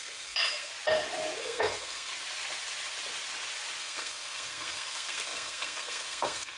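Beans and spices sizzling in a hot frying pan as they are stirred with a spatula, with a few sharp clinks and scrapes of the utensil against the pan about half a second in. The sizzle fades near the end, and a low thump follows.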